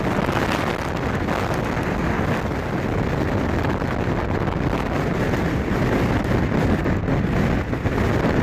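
Strong blizzard wind buffeting the microphone, a steady rush of noise.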